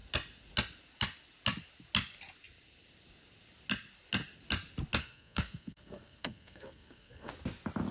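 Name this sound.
knocks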